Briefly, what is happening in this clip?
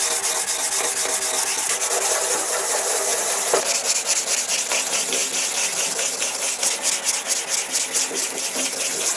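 Hand wet sanding of primed car sheet metal: sandpaper rasping back and forth over a wet surface, with a few light knocks.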